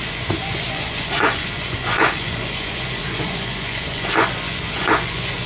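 Kitchen knife chopping peeled potato into small cubes: about six sharp knocks as the blade goes through and strikes the plastic cutting board, irregularly spaced with a pause between the second and third, over a steady hiss.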